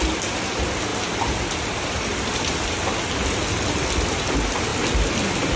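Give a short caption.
Steady rain falling, a constant hiss dotted with the small ticks of drops.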